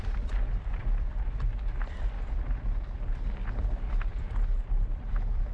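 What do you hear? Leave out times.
Wind rumbling heavily on the microphone of a mountain bike riding a gravel track, with the knobby tyres crunching over loose stones in scattered clicks.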